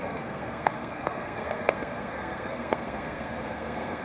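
Steady outdoor wind noise on the microphone, with four sharp, short knocks at irregular intervals.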